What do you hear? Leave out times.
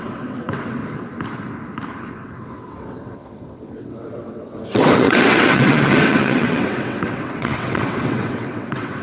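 A tennis ball is bounced several times on a hard court before a serve, each bounce a faint click.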